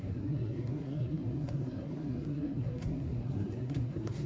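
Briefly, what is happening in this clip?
A steady low hum.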